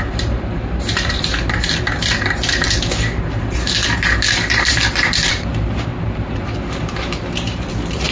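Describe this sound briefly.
Aerosol spray paint can spraying.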